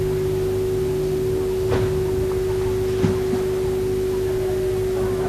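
A faint, steady pure tone held at one mid pitch, with a couple of soft clicks.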